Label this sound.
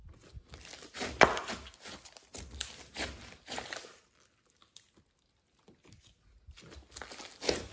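slime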